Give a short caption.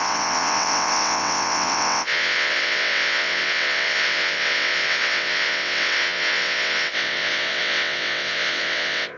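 MIG welding on steel.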